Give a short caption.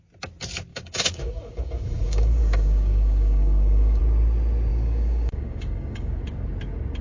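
Keys clicking and jangling in the ignition.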